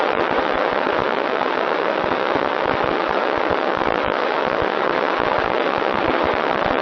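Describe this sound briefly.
Wind rushing and buffeting over the onboard camera microphone of a Mini Talon RC plane in flight, loud and gusty, with a faint steady whine from its Sunnysky 2212 brushless motor underneath.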